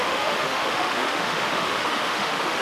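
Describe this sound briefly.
A shallow, rocky creek running over and between stones: a steady rush of flowing water.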